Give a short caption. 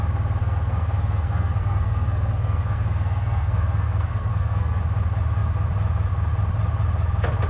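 Motorcycle engine idling steadily at a standstill.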